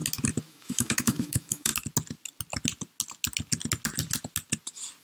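Rapid typing on a computer keyboard, about seven or eight keystrokes a second, with a short pause about half a second in. The keystrokes stop near the end, with one last click.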